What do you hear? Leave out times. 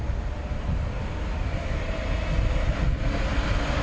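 Freight train headed by two Hector Rail electric locomotives approaching and drawing alongside: a steady rumble with a faint steady tone over it, growing louder as the locomotives come near.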